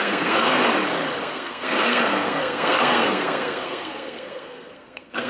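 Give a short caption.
Countertop blender blending a thick mixture of mashed potato, eggs, milk and wine for potato punch.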